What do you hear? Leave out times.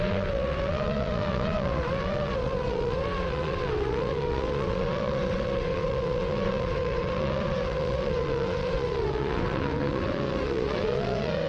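FPV quadcopter's brushless motors and propellers whining in flight, heard from the onboard camera.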